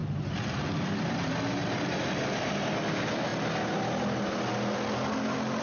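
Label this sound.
race car engine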